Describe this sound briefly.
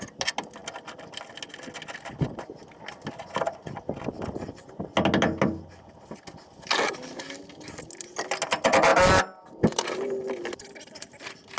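Clinks and knocks of tools and metal parts being worked on a truck's frame during a fuel pump install, with short runs of rapid clicking.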